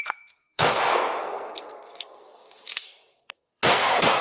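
Shot timer's short, high start beep, then a single handgun shot a little under a second in with a long echoing tail. After a pause of about three seconds comes a fast string of handgun shots near the end.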